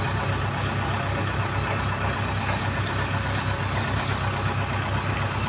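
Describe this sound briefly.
Kubota combine harvester's diesel engine idling with a steady low throb.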